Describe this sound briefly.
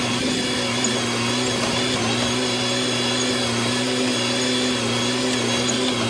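Tractor engine running steadily at one speed, towing a trailer slowly in reverse.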